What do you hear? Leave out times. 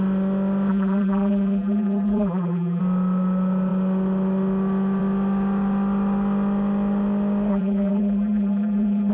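Onboard engine sound of a 2012 Van Diemen F2000 open-wheel race car at speed on track.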